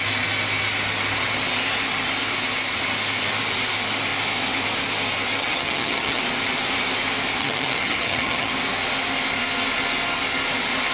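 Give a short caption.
Band sawmill running steadily, its blade cutting lengthwise through a log with a continuous whining hiss of blade and machine.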